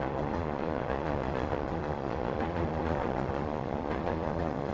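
JR West 115 series electric train running across a steel railway bridge: a steady rumble of wheels on rail with faint clicks.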